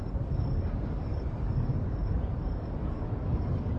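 Busy city street ambience: a steady low rumble of traffic and crowd noise, with a thin high-pitched beep repeating about twice a second.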